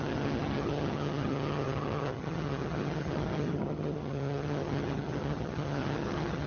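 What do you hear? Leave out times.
Loud, steady rush of wind on the microphone from a moving vehicle on a road.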